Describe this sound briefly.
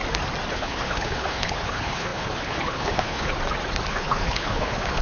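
Steady running water trickling and splashing into a bath pool, with slight swells in level now and then.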